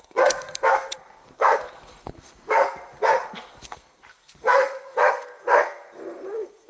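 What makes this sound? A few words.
dog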